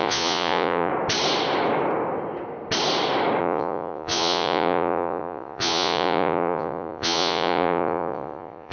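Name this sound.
pistol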